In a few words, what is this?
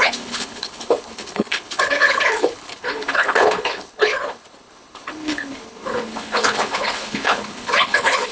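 glass squeak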